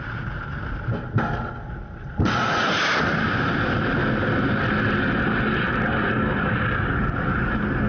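Missile launch from a warship: a sudden loud blast about two and a half seconds in as the booster motor fires, followed by a steady loud rushing of rocket exhaust for several seconds. Before it, steady wind noise on deck.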